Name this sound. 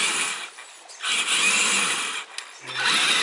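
RC truck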